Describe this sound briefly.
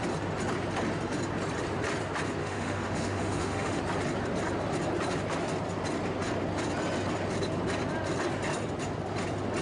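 Miniature railway train running along narrow-gauge track: a steady rumble of the carriage wheels on the rails with fast, continuous clicking and a low steady hum underneath.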